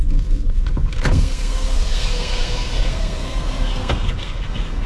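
Car's electric power-window motor whining steadily for about two and a half seconds as the side window is lowered, starting and stopping with a click. A low engine and road rumble runs underneath.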